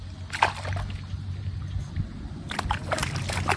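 A hooked fish splashing at the water's surface as it is played near the bank: one short splash about half a second in and a quicker run of splashes near the end, over a steady low rumble.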